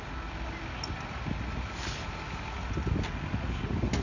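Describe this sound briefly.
Background chatter of several people over a steady low rumble, with a few sharp clicks.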